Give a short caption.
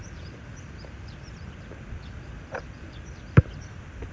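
A basketball bouncing on an outdoor asphalt court.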